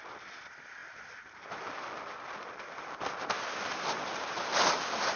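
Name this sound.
wind noise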